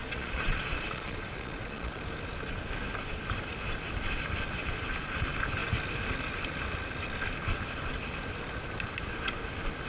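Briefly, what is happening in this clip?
Fat bike rolling along a dirt forest trail.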